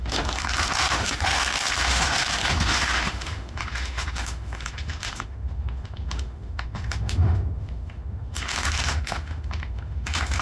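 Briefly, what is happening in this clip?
A crinkly plastic snack packet being handled and crumpled in irregular bursts of crackling.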